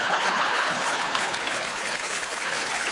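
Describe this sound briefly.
Large theatre audience applauding.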